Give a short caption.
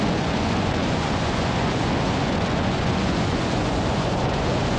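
Steady wind rush on the microphone of a camera mounted on a motorcycle riding at road speed, with the bike's engine running beneath it.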